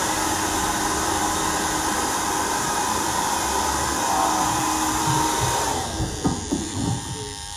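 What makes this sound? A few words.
beard trimmer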